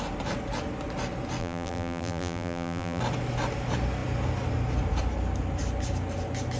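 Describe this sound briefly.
Palette knife tapping and scraping paint onto a canvas: faint, scattered ticks and scratches over a low steady hum.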